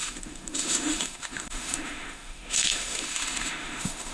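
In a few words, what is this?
rustling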